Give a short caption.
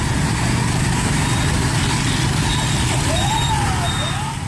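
Street traffic at a busy intersection.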